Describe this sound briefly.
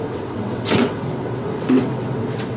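A red plastic lid being fitted and pressed down onto a round plastic bowl on a granite counter.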